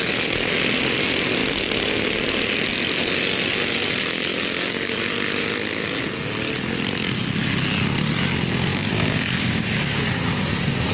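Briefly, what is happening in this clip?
Several vintage twinshock and evo-era motocross bikes racing past, their engines rising and falling in pitch over and over as the riders accelerate and back off.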